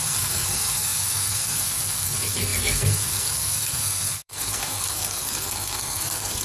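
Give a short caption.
Ribeye steak sizzling in olive oil in a hot non-stick frying pan, a steady hiss, with a few knocks as metal tongs shift the meat in the pan.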